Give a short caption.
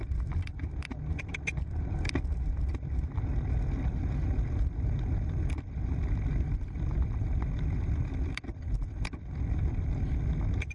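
Bicycle riding along a concrete trail, heard from a handlebar-mounted camera: a steady low rumble of wind on the microphone and tyre noise.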